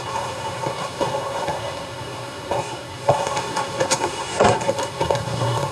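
Colored pencil scratching on a cardboard shoebox in short strokes, with cardboard handling noise and one sharp knock about four and a half seconds in.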